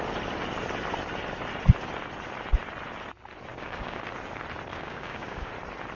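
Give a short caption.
Steady rushing wind and tyre noise from a vehicle driving along a rough dirt track.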